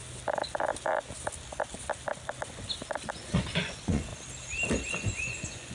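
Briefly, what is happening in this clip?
Goat hooves knocking on a wooden doorway step and cinder block.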